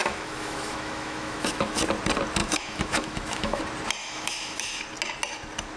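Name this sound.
cutlery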